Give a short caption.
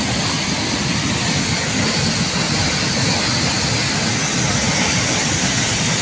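Muddy flash-flood torrent rushing down a creek channel: a steady, unbroken rush of churning floodwater.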